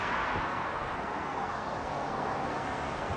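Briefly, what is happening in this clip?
Street traffic on wet pavement: a continuous hiss of tyres.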